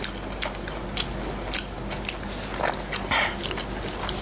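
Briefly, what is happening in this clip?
Close-up crunchy biting and chewing of breaded, deep-fried crispy chicken katsu: irregular crisp crackles of the crust.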